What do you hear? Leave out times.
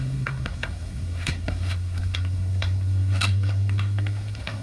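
Irregular light taps and clicks of a makeup sponge dabbing paint onto small wooden cutouts, with the thin wooden pieces knocking on the table as they are handled.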